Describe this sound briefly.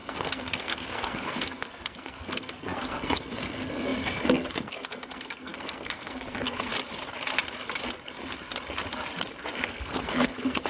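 Mountain bike riding over rocky dirt singletrack, heard from a camera riding with it: tyres crunching over gravel and stones, with the bike rattling and knocking irregularly over the rough ground and a steady low hum underneath.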